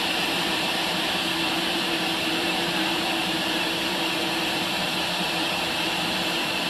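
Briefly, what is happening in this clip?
Electric horizontal band sawmill running steadily.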